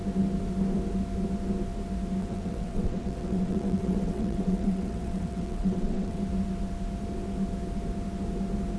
neoscenes: wind in bunker pipe
Wendover, UT, USA, 16 April 2010